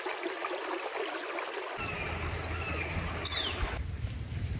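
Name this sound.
animal calls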